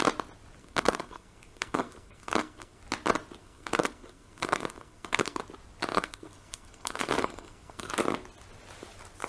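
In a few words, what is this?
hairbrush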